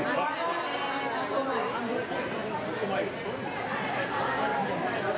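Chatter of many guests talking at once in a large hall, several voices overlapping with no one voice standing out.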